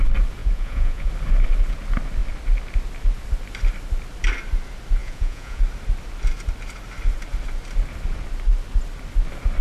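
Low, irregular thumping and rumble of a handheld camera being carried while walking barefoot across a tile floor, with a few faint clicks.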